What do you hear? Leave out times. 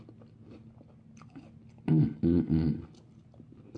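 Close-up chewing of crunchy Pop-Tarts Frosted Brown Sugar Cinnamon cereal in milk, with the mouth closed: a run of small crisp crunches.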